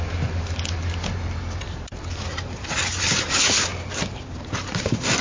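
Cat gnawing a dried chew treat on a fleece blanket, with crackling, scraping and rustling close to the microphone, loudest from about two and a half to four seconds in, over a low steady hum.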